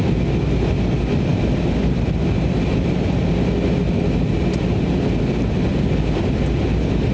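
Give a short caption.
Steady cabin roar of an Airbus A320-family jet airliner during its descent, heard from a window seat over the wing: engine noise and rushing airflow, with a faint steady hum under it.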